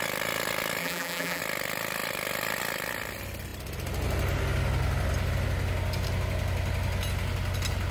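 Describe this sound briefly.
Pneumatic rock drill hammering holes into rock, powered by a portable air compressor, alternating with a wheel loader's engine running.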